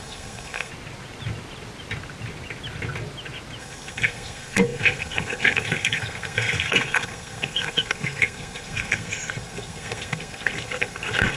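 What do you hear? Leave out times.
A brood of five-day-old chicks peeping continually in short high cheeps, with a few sharp taps close to the microphone.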